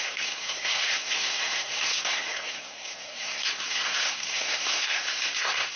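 Packing wrap crinkling and rustling in irregular crackles as a small wrapped part is unwrapped by hand.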